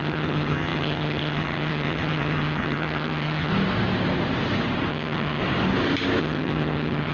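Steady background rush and hum, like traffic or a fan, with two faint clicks about five and six seconds in.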